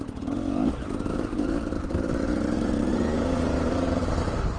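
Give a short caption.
KTM EXC 300 two-stroke single-cylinder enduro engine under way off-road, revving up and down with the throttle.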